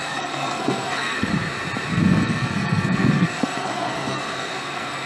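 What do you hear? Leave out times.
Electric heat gun blowing steadily, with a hiss and a whine that hold steady throughout.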